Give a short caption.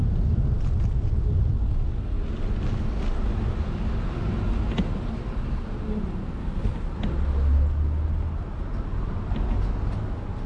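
Road traffic noise heard from a moving bicycle.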